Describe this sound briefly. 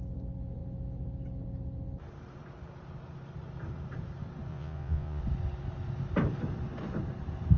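Steady low engine drone aboard a small river ferry.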